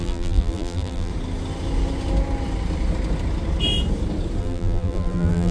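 Excavator's diesel engine running steadily with a deep low rumble, with one brief high-pitched sound about four seconds in.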